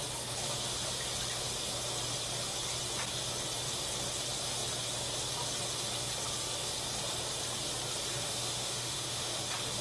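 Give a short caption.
Kitchen tap running steadily, a full stream of water pouring into the sink, with a low steady hum underneath.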